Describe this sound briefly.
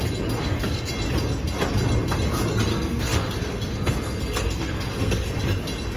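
Double-stack container train's well cars rolling past: a steady low rumble of steel wheels on rail, with scattered clicks and clanks as the wheels pass over the rail joints.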